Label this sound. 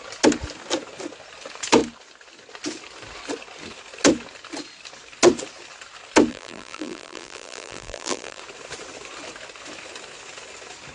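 wood strikes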